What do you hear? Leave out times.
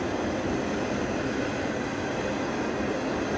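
Freight train of autorack cars rolling past close by: a loud, steady noise of steel wheels on rail that holds at the same level throughout.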